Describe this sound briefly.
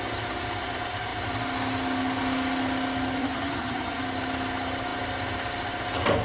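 Sieg Super X3 mill-drill, CNC-converted and used as a lathe, running with its spindle at about 800 RPM as a lathe tool takes a light, slow-feed pass on a 6061 aluminum bar: a steady machine whine.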